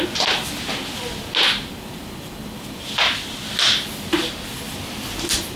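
Hands palpating a seated patient's spine during motion palpation: about seven short, sharp clicks and taps, scattered irregularly, the loudest about one and a half seconds in and near four seconds.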